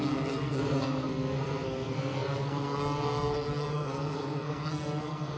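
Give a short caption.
Several stock car engines running on a short track, their pitch rising and falling slightly as the cars pass.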